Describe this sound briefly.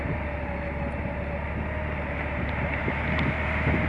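Motorcycle engine running steadily at low speed over a dirt track, with wind buffeting the microphone.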